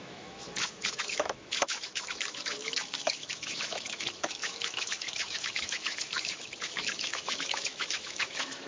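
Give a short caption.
Water dripping and trickling off a kayak paddle into a calm river: a dense, continuous patter of drips and small splashes.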